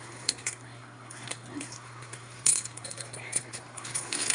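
Fidget spinners clicking and clinking against each other as they are handled and picked up from the carpet, a few scattered sharp clicks, with a rustling scrape near the end.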